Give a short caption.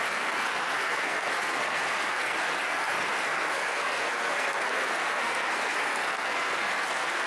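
Large concert-hall audience applauding: steady, dense clapping from many hands.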